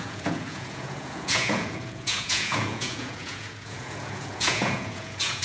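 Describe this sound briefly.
Vertical form-fill-seal pouch packing machine running.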